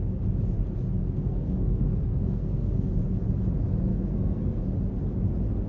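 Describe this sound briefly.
Cabin sound of a Volkswagen Atlas SUV driving along a snow-covered road: a steady engine drone with tyre and road noise.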